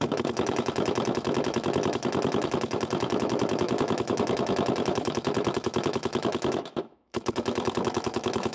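DLX Luxe IDOL electropneumatic paintball marker firing long rapid strings of shots. One string of about seven seconds is followed by a brief pause, then another string begins.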